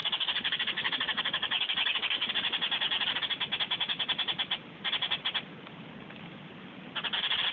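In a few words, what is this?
animal call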